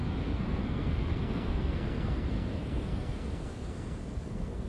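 River water pouring over a weir, a steady rushing that eases slightly toward the end.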